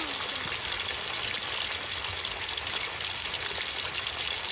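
Liver and kidneys sizzling steadily in hot oil in a frying pan.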